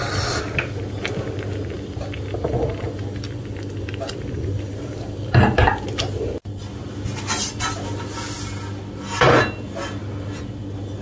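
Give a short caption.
Aluminium baking tray being handled and set down on a stovetop: a few separate sharp metallic clanks with a short ring.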